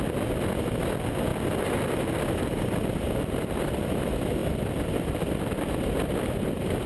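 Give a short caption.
Motorcycle being ridden at steady speed: a steady rush of wind on the camera's microphone with the bike's running noise underneath.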